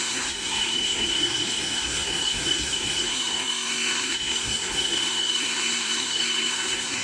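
Food processor motor running at full speed, grinding a thick chickpea-and-herb falafel paste: a steady high whine over a rushing chopping noise. Near the end it winds down with a falling pitch as the motor stops.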